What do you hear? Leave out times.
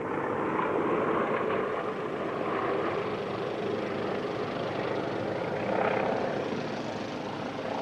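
Steady drone of a distant aircraft engine over an even background hiss, starting abruptly and holding level throughout.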